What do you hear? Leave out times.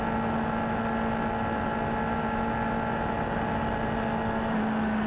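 Suzuki GSX-R750 inline-four engine running at freeway cruise, with wind noise throughout.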